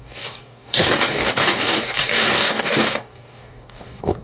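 Foam-and-plastic packaging of a boxed scale model being handled: about two seconds of loud rustling and rubbing with a sharp click near the end, then a few light clicks.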